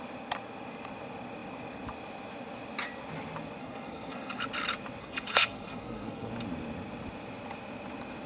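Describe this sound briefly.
Insects trilling steadily in the background, with a few short metallic clinks and knocks from hands and tools at the wheel hub's nuts and studs.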